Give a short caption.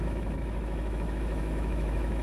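Tow boat's engine running steadily with the throttle opened up, pulling a hydrofoil-mounted kayak.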